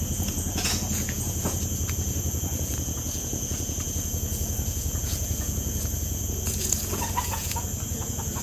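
Domestic chicken clucking a few times toward the end, over a steady high-pitched drone of insects.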